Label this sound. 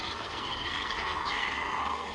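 foam gun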